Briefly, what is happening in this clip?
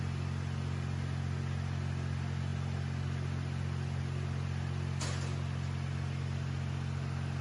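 MAXIA MX-LI10T industrial immersion vegetable washer running: a steady low machine hum over a constant rush of water.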